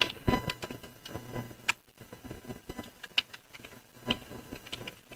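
Computer keyboard being typed on: faint, irregular key clicks, about fifteen scattered over a few seconds.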